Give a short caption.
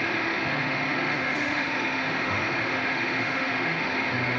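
High-powered countertop blender running steadily at speed, its motor blending a thinned mix of frozen pineapple and coconut milk into a smoothie.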